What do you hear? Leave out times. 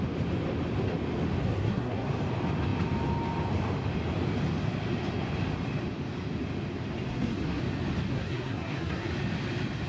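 Freight cars of two trains passing each other at speed, covered hoppers and boxcars of a mixed freight and loaded coal hoppers, their steel wheels clattering steadily over the rails.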